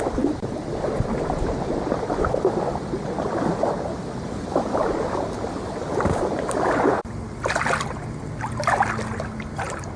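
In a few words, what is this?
wading water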